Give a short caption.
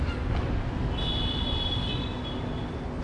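Outdoor background noise: a steady low rumble of wind and traffic on the microphone, with a few light clicks.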